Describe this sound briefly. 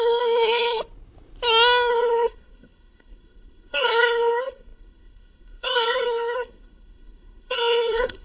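A black domestic cat meowing repeatedly.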